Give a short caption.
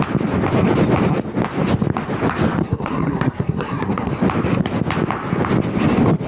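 Chalk writing on a blackboard: a rapid, continuous run of taps and scratches as each letter is drawn.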